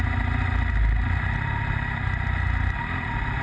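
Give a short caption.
Motorcycle engine running steadily under way.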